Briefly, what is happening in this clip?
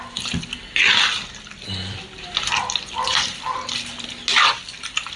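Raw pork being mixed in its liquid marinade: irregular wet splashes and sloshes, each starting sharply.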